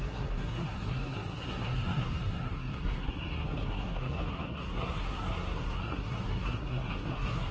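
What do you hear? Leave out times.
Motorcycle engine running steadily at cruising speed, with wind rushing over the camera's microphone.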